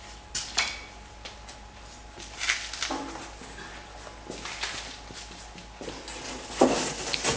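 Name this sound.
bread oven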